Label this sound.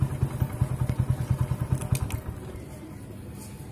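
motorcycle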